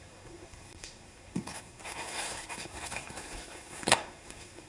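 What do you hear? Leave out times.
Paper towel torn off the roll and rustled.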